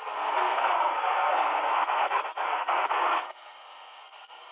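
XHDATA D-219 shortwave radio's speaker playing a noisy AM shortwave signal, thin and cut off in the treble, heavy with static for about three and a half seconds. It then drops to quieter hiss with a faint steady whistle.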